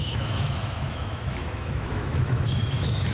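Basketball game play in a gym: the ball bouncing on the court and several short, high sneaker squeaks, over a steady low rumble of the hall.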